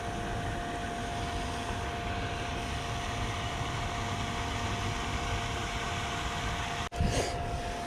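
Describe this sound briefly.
Wind rushing over a GoPro's microphone, a steady noise with a faint steady two-note hum underneath.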